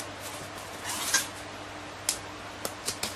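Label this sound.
plastic wrap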